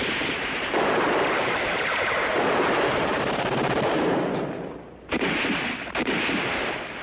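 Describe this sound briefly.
Sustained battle gunfire: rapid machine-gun and rifle fire, nearly continuous.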